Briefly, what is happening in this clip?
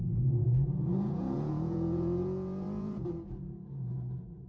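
A 2021 Chevrolet Camaro 1LE with an AWE Track Edition axle-back exhaust, catless long-tube headers and an X-pipe, accelerating in a short pull, its exhaust note rising in pitch as it is heard from inside the cabin.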